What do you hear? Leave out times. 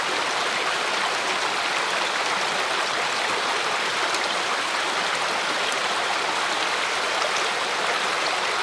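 Shallow creek running over mossy rocks, a steady rush of water.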